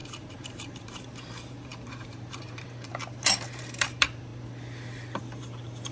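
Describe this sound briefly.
Small metal clicks and clinks of a guitar fuzz pedal's hardware being handled and loosened during disassembly, scattered and irregular.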